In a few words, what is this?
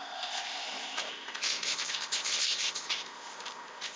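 plastic bag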